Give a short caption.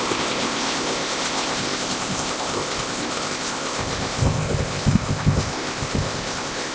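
Steady rush of running water at a koi pond.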